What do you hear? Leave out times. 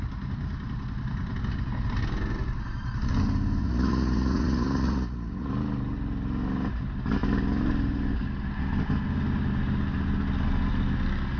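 ATV engine running under load, its pitch rising and falling as it is revved and eased off.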